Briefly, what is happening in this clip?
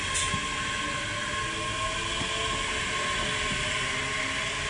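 ScotRail electric multiple-unit train running past along the platform, with a steady electric motor whine over the rumble of wheels on the rails.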